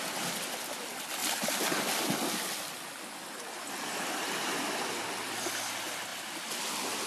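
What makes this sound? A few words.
waves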